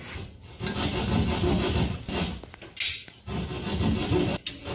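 Hand blade sawing at the edge of a round cutout in a gypsum board ceiling, in quick repeated back-and-forth strokes, enlarging the hole so a downlight will fit. The strokes begin about a second in, with a short break and a sharp click about three seconds in.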